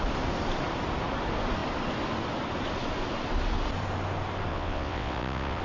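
Wind buffeting the microphone over the steady rush of surf breaking on the beach. A low steady hum joins about three and a half seconds in.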